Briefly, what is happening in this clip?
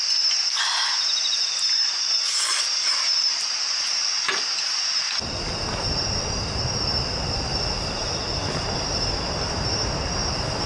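Crickets chirping in a steady, continuous high trill, with a few scattered clicks.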